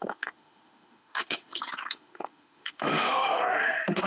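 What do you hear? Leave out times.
Fast-food packaging being handled: crinkling and scraping in short irregular crackles.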